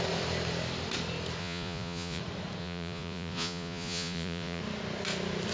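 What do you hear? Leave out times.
Sharp knocks and cracks from coconut harvesting, as coconuts are cut loose and strike the ground.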